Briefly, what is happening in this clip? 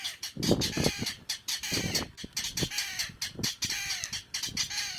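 Mangrove rails (Rallus longirostris) giving their long clattering call.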